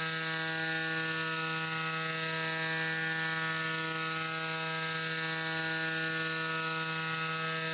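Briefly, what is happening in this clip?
Tormach 440 CNC mill cutting aluminum: a steady, even-pitched whine of the spinning cutter chewing through the metal, with chip hiss.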